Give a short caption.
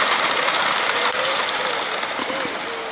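Gauge 1 model train running along the garden track: a fast, rhythmic chatter that fades away as the train draws off.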